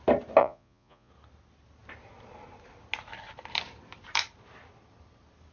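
Plastic mixing cups being handled and set down on a workbench: two knocks about half a second in, then a run of light clicks and clatter from about three to four and a half seconds in.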